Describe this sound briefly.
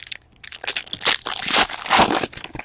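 A foil trading-card pack wrapper handled and torn open by hand: a few light clicks and rustles.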